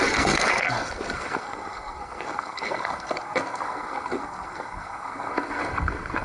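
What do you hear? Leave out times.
Santa Cruz Hightower mountain bike riding down a dry, rocky dirt trail: tyres crunching and rolling over gravel and stones, with sharp knocks and rattles from the bike as it hits bumps.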